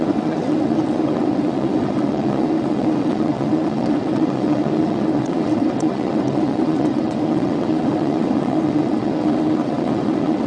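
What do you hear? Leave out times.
Steady cabin noise of a jet airliner in flight on approach: the even drone of the engines and rushing air, with a low hum running through it.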